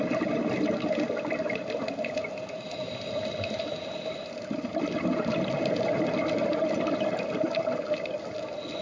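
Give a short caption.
Scuba diver breathing through a regulator underwater: a short high hiss on each inhale.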